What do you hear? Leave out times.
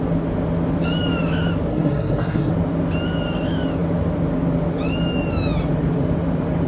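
Young kittens meowing.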